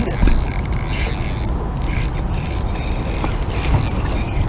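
Spinning reel being cranked to retrieve line, a steady mechanical whir over a low rumble, with a short knock about half a second in and a fainter one near the end.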